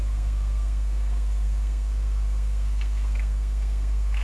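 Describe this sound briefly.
Steady low electrical hum.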